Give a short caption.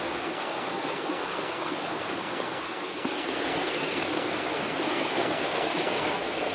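Shallow forest stream running over stones, a steady rush of water.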